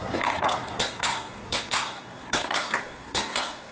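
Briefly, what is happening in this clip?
Pogo stick bouncing on concrete.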